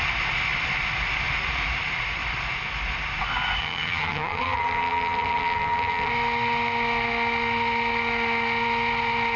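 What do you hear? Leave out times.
RC flying wing's electric motor and propeller heard from a camera mounted on the airframe, whining at a steady pitch.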